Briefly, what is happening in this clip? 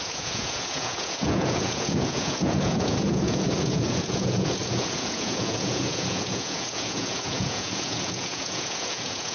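Heavy rain pouring steadily.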